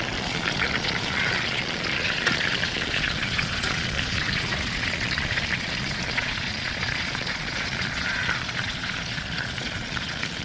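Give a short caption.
Crisp-coated chicken pieces deep-frying in hot oil in a wok, a steady sizzle full of small crackles.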